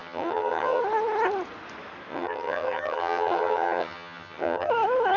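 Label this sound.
cat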